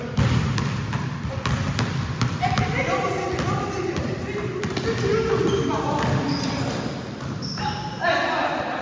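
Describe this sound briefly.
A basketball bouncing and dribbling on a gym floor among indistinct shouts and chatter from players, in a reverberant gymnasium.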